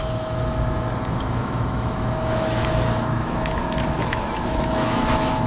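Steady machinery hum, engine-like, with a low drone and a steady higher whine whose pitch steps up about three seconds in; faint light ticks over it.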